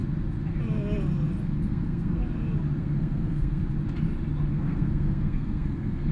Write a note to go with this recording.
from Qufu Road station to Dashijie station, Binaural recording, Zoom H6+ Soundman OKM II